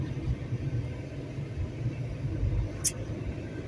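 Low, steady rumble of road and engine noise inside a moving car's cabin, with one brief high squeak about three seconds in.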